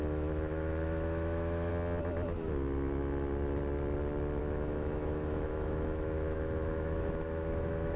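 Single-cylinder motorcycle engine and exhaust heard from the saddle under acceleration, its pitch climbing slowly, dropping at a gear change about two and a half seconds in, then climbing again.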